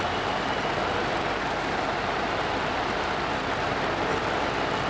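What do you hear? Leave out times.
Steady room noise in a lecture hall: an even, unbroken hiss and rumble with no speech.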